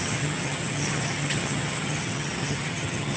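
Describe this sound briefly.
Insect chorus.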